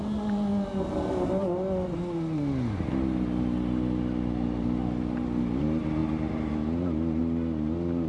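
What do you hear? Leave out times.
Kawasaki ZX-25R's 250 cc inline-four engine under way.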